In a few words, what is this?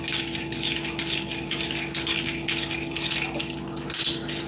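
spoon stirring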